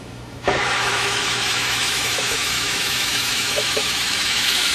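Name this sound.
waffle iron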